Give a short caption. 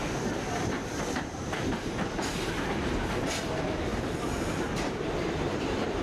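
Bombardier R62A subway train pulling into an elevated station, running loud and steady, with a run of sharp wheel clicks over the rail joints as the cars pass.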